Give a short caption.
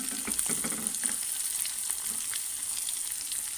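Whole masala-coated fish frying in hot oil in a pan: a steady sizzle with many small crackles and spits.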